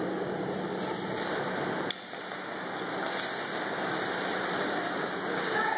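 Steady, noisy din of an ice hockey rink during play, with a sharp click about two seconds in, after which the din is briefly quieter.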